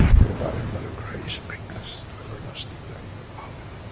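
A man's voice at the microphone: a short breathy thump on the microphone about a third of a second in, then faint whispering with soft hissy s-sounds. This fits the priest quietly saying his private prayer before receiving communion.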